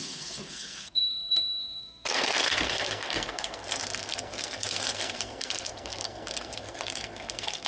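Plastic instant-ramen seasoning packets crinkling and crackling as they are torn open and squeezed out over a pot of water. Before this, about half a second in, there is a single high beep lasting about a second.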